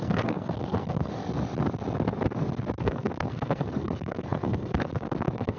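Wind buffeting the microphone of a camera mounted on a moving motorcycle, a loud, rough rush with constant crackling gusts over the bike's running and road noise.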